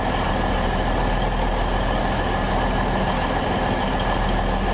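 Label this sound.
train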